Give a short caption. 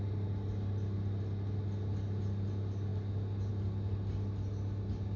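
Electric oven running on its grill setting: a steady low electrical hum with an even whir of fan noise over it.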